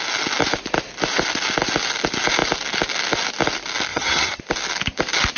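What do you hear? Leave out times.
Fireworks going off: a couple of single bangs.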